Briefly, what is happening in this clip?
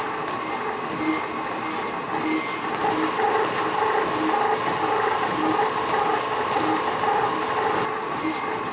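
Machinery of the Petman walking robot on its treadmill rig.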